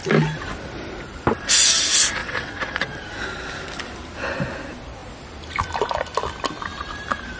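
A knock just after the start, then the cap of a plastic soda bottle twisted open with a short sharp hiss of escaping gas about one and a half seconds in. Near the end, fizzy soda is poured into a glass, with small clinks and splashes.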